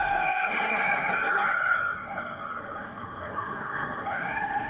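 Fire truck's mechanical siren, slowly winding down in pitch and then spinning back up near the end, with a short run of rapid horn blasts about a second in.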